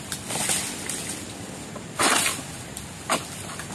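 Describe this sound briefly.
Egrek, a long-poled sickle, cutting at the base of an oil palm frond.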